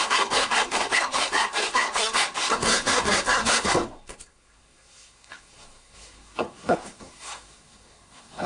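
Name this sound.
handsaw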